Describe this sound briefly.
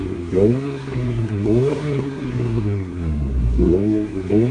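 2012 Honda City's four-cylinder engine revved over and over through an aftermarket catback exhaust with three tips.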